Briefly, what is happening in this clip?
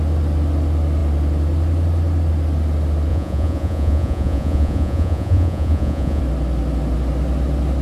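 Heavy diesel engine running steadily at low revs, a deep constant hum with no revving.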